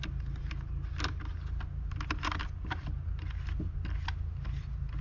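Irregular clicks and light rattles of a pool pump's metal band clamp and its plastic knob being threaded on by hand to draw the clamp around the Sta-Rite Dura-Glas pump housing.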